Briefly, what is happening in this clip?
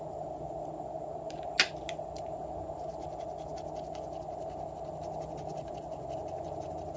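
Handling of a plastic eyeshadow compact: a few sharp plastic clicks.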